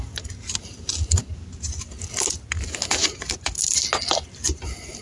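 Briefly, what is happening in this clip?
Handlebar tape being unwound and peeled off a bicycle drop bar by hand.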